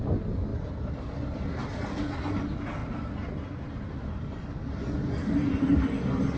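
Diesel train engine running, a steady low rumble that gets louder about five seconds in.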